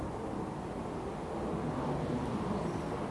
At the beach, In the woods, Sound of the waves, Aircraft flying through
Zoom H2n MS+XY